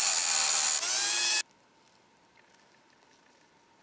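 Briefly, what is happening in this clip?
Rotary tool with an abrasive cut-off wheel grinding off the peened end of a rusty hinge pin on a brass latch.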